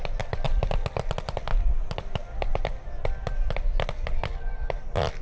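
Fireworks going off in rapid succession: many sharp bangs and crackles each second over a low rumble, thinning a little after the first two seconds, with one longer burst about five seconds in.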